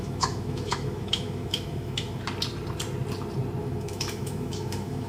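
Snow crab leg shells cracking and snapping as they are broken open by hand: faint, irregular small clicks, a few each second, over a low steady hum.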